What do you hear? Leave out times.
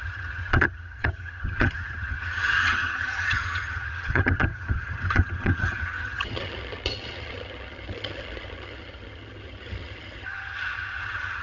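Ice hockey skate blades scraping and carving on rink ice, with sharp clacks of sticks and puck.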